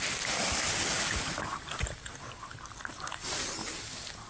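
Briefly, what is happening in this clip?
Shih Tzu gnawing on a bully stick: irregular small clicks and crunches of teeth working the chew.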